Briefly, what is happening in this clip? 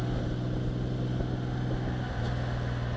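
Honda Gold Wing motorcycle engine pulling under acceleration with road noise.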